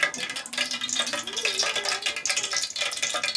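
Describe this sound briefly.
Cooking fat heating in a pan on a wood-burning stove, giving a dense, irregular crackling and sizzling.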